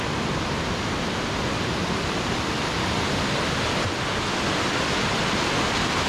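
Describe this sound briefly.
Steady rush of a rocky river running over small cascades, an even hiss.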